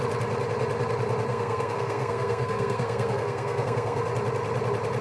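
Janome three-thread overlocker running steadily at full speed, stitching and trimming a seam edge with a fast, even mechanical whirr.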